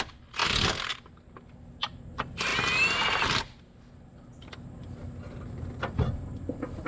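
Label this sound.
impact wrench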